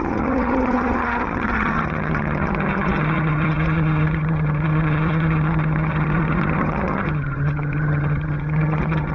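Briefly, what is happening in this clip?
Honda VFR800FI's V4 engine under way.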